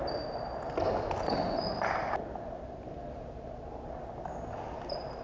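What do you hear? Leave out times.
Table tennis ball clicking off the rackets and table in quick exchanges.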